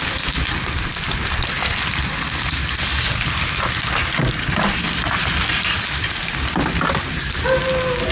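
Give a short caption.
Sel roti batter frying in hot oil in an iron kadai.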